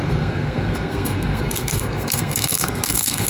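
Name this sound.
card pack wrapper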